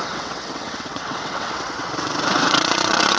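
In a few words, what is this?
dirt bike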